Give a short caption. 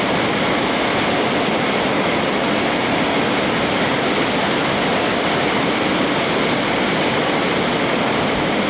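Steady, even rush of air from blowers keeping a stage curtain billowing, with a faint hum in it.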